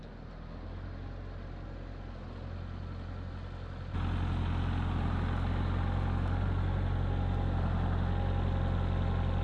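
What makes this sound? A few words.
nail gun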